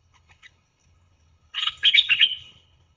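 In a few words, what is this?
bulbul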